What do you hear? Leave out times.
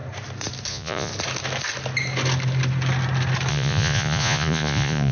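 Dry onion skin crackling and crinkling as a whole onion is peeled by hand close to the microphone.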